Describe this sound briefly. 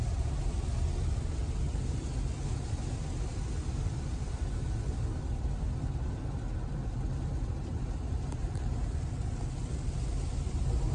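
Steady low road rumble and wet-tyre hiss heard inside the cabin of an electric Tesla Model Y cruising at highway speed on rain-soaked pavement, with no engine note.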